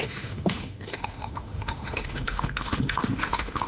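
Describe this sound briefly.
A pit bull eating a raw meal from a bowl.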